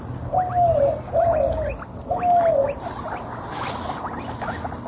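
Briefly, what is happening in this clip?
Guinea pigs eating, with soft crunching and rustling clicks.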